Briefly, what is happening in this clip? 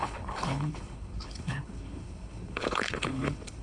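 Small plastic toy figures knocking and clicking against a plastic playset as they are handled.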